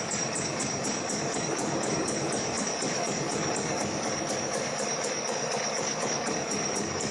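Metal shaping machine cutting teeth into a steel gear blank: the cutter strokes back and forth at a steady rhythm of about four strokes a second, each stroke a sharp metallic click over the running machine.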